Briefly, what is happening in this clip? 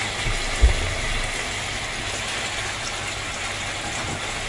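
Onion and garlic sizzling and simmering in butter with a little water in a saucepan: a steady hiss.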